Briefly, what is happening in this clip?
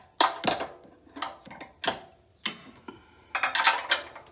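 Hand tool tightening a bolt on a generator's steel bracket.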